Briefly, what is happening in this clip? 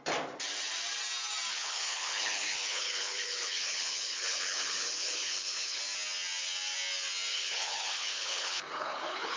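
Power drill driving screws into a steel hinge in short bursts, its motor speeding up and slowing down.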